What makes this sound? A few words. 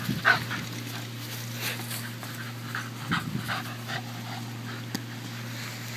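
dog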